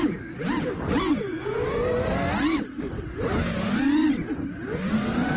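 iFlight Nazgul Evoque F5 five-inch FPV quadcopter's motors and propellers whining, the pitch swooping up and down every second or so with throttle changes, over low rushing wind noise.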